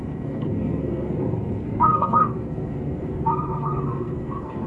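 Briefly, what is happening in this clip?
Zebra dove (perkutut) cooing.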